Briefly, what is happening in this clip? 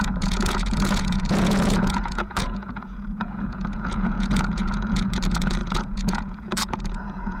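Mountain bike rolling over a bumpy dirt forest trail, heard through a handlebar-mounted camera: a steady rumble of wind and tyre noise with frequent knocks and rattles as the bike and mount jolt over bumps.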